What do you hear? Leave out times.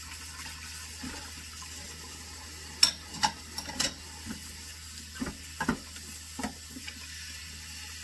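Tap water running into a stainless steel sink while crockery is hand-washed, with plates, cups and glasses clinking and knocking now and then over a steady low hum.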